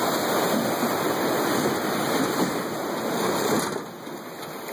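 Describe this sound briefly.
River rapids rushing and splashing against the bow of an aluminum drift boat as it runs through whitewater.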